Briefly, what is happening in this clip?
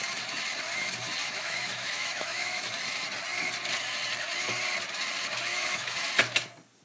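Small electric drive motors of a tracked robot running, started and stopped in several short bursts.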